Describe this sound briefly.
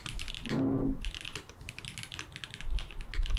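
Fast typing on a Katze60 60% custom mechanical keyboard with Gateron X linear switches, a carbon fibre plate, GMK Shoko keycaps and no case or PCB foam: a rapid, dense stream of key clacks with a few brief pauses.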